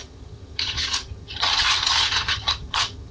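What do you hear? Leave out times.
Small plastic Lego Technic pieces clicking and rattling as a hand sifts through them in a plastic tub.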